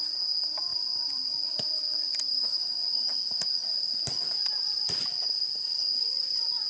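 Futsal ball kicked during play: several sharp thuds, the loudest nearly four and a half seconds in, with faint shouts of players, over a steady high-pitched drone.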